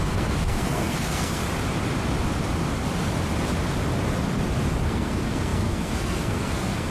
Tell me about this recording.
Journée. île grande. vent très fort et mer entendu à l'abri d'un rocher . Day. île grande. heavy wind and waves heard behind a rock. April 2019. /Zoom h5 internal xy mic